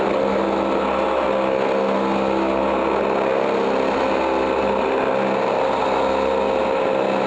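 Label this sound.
block machine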